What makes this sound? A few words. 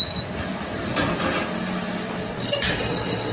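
metal machining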